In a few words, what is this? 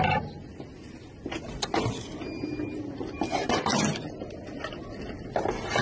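wooden boards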